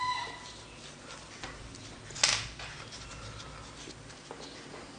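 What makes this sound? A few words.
animal call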